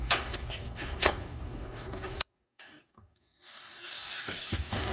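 Knocks and handling noise for about two seconds, then, after a sudden break, a cordless drill driver runs up and back down in pitch while driving a screw into a ceiling drywall patch.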